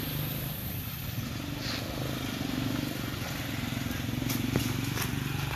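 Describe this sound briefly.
A small engine running steadily at a low pitch, with faint scattered clicks over it.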